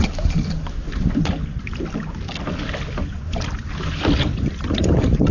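Low, uneven rumble of a small boat sitting on the water, with wind on the microphone and water against the hull, and a few small knocks.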